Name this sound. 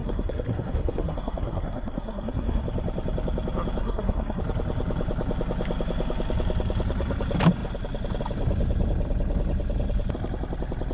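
boat engine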